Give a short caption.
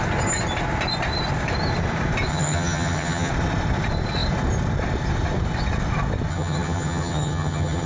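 Caterpillar crawler bulldozer's diesel engine running steadily under load while it tows an implement, with the clatter of its steel tracks.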